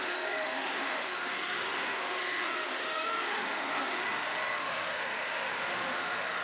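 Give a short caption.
Black & Decker PW1470TD electric pressure washer running steadily under load, its motor and pump loud, with the water jet spraying.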